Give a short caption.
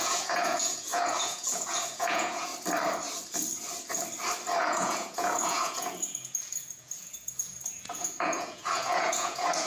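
Garlic and spices being ground on a flat grinding stone with a stone roller: gritty scraping in repeated strokes.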